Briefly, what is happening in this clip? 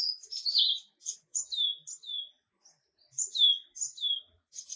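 Small birds chirping: a busy run of short, high chirps and down-slurred notes.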